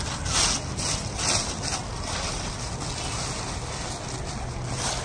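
Thin plastic bag rustling and crinkling as it is handled, in several short bursts, over a steady low rumble of wind on the microphone.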